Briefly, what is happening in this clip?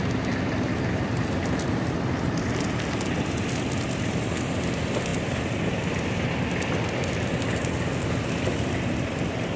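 Sealcoat spray rig running steadily, with the hiss and crackle of sealer spraying from a hand wand onto asphalt.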